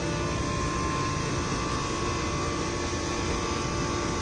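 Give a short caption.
Steady mechanical drone with a steady high whine, unchanging throughout.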